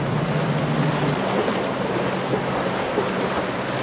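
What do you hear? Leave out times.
Choppy sea water washing and wind on the microphone.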